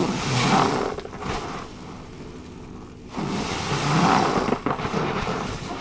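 A lather-soaked car wash sponge squeezed by gloved hands, two wet, squelching squeezes with foam and water pressed out, the first right at the start and the second about three and a half seconds in.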